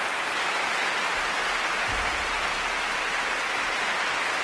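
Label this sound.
audience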